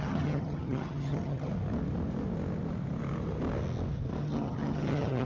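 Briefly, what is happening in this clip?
Dirt bike engine revving up and down as the rider accelerates and backs off around a supercross track. It is loud and close, heard from a camera mounted on the bike.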